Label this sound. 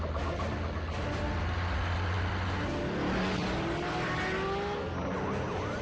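police siren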